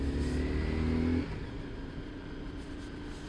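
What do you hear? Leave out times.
Honda sport motorcycle's engine running under the rider, over a steady rush of low wind and road noise.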